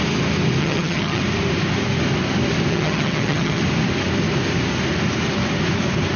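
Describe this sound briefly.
A loud, steady mechanical drone from commercial kitchen equipment, deep and unbroken throughout.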